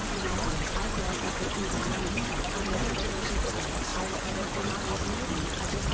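Steady sound of running water, like a continuous pour or stream, even throughout, with faint wavering tones beneath it.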